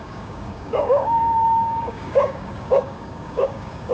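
A dog barking repeatedly in short barks, a little over half a second apart, over faint background hiss. About a second in, a steady held tone lasts about a second and is the loudest sound.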